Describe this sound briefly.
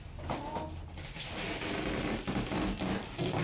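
Rustling, scraping handling noise with a few sharp knocks.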